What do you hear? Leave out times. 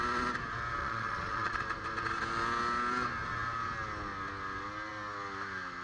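KTM EXC 300's single-cylinder two-stroke engine pulling hard on track, heard from onboard the bike.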